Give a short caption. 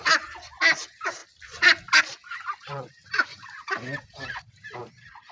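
A flock of geese and ducks calling, with many short honks and calls overlapping in irregular bursts.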